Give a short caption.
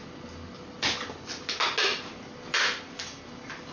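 Clear plastic clamshell pack of white mushrooms crackling and clicking as it is handled and set down: about eight sharp, irregular clicks.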